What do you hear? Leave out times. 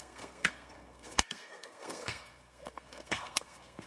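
A cardboard chainsaw box being opened and unpacked: flaps and cardboard inserts rustle, scrape and knock in a string of short clicks and thumps.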